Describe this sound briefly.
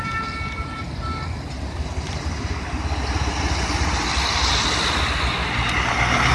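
Road traffic on a multi-lane road.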